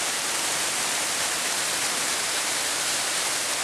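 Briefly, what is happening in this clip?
Man-made waterfall pouring down a rock face, a steady, even rush of falling water.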